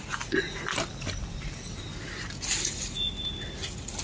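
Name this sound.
leaves rustling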